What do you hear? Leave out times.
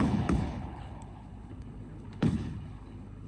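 Fireworks going off.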